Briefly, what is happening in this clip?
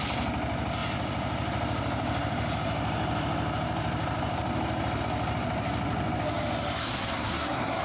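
Single-cylinder diesel engine running steadily, driving a circular saw that rips timber lengthwise.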